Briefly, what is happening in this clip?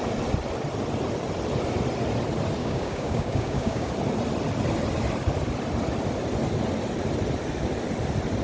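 Fast mountain river rushing over rocks in white-water rapids, a steady, unbroken wash of water noise.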